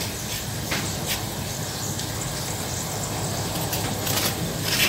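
Spoon scraping seeds out of a halved ripe papaya: faint, soft scrapes, a couple about a second in and a cluster near the end, over a faint steady background hiss.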